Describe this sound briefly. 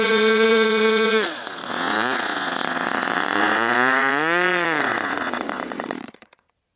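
Super Tigre G40 two-stroke glow engine with propeller running at full throttle, a high, steady scream near 13,600 rpm.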